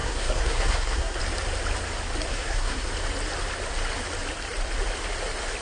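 Steady rush of a shallow mountain stream running over a gravel riffle, with a low rumble underneath.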